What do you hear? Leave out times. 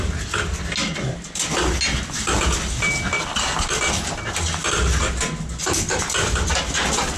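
A beagle-type hound moving about close by, among many irregular scuffs and clicks of footsteps on concrete and gravel.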